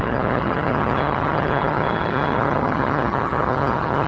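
Loud, steady wind and road noise buffeting the microphone of a camera on a moving road bike.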